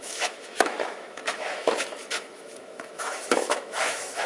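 Tennis racket hitting the ball in a rally, sharp pops with the loudest about a second in as the serve is struck and more hits following, amid shoes scuffing on the clay court.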